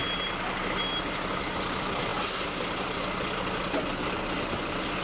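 Heavy fire truck running steadily, with a low hum under a loud, even rush of noise. A warning beeper sounds twice near the start and then stops, and a short hiss of air comes about halfway through.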